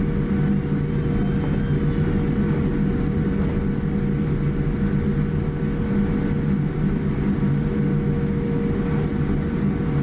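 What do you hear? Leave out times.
Steady hum of a Boeing 787-8's engines and air systems at taxi power, heard inside the passenger cabin, with a few constant tones held in it and no change in pitch.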